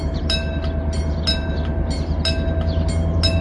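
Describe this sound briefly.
Korail 7500-class diesel-electric locomotive pulling a passenger train, its engine a steady low rumble that grows slightly louder as it approaches.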